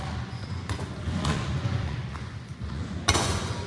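Basketballs bouncing on a hard gym floor, a few scattered thuds in a large echoing hall, with a louder hit about three seconds in.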